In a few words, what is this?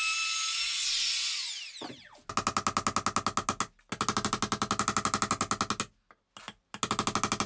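router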